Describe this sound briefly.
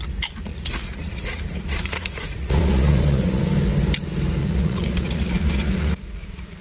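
Snack eaten close to the microphone.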